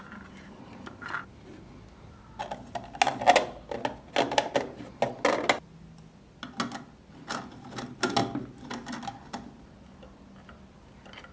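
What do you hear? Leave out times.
3D-printed plastic parts of a Bat Signal lamp being handled and fitted together: irregular clicks, taps and scraping as the pieces are pressed and turned into place, with the loudest clatter in two spells.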